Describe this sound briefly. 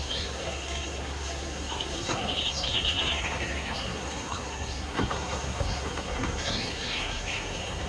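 Tropical outdoor ambience: a steady high-pitched insect drone.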